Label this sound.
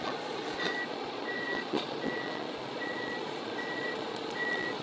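forwarder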